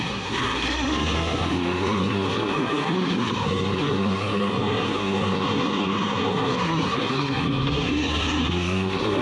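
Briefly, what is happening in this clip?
Caterpillar D6R XL crawler bulldozer's diesel engine running hard as the machine works earth. The engine note sags and climbs back up several times.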